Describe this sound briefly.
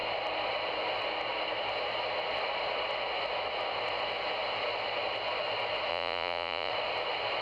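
CRE 8900 CB radio receiving on channel 22, its speaker giving a steady loud band of static hiss with no voice coming through.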